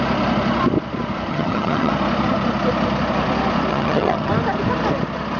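Vehicle engine idling steadily with a low, even hum.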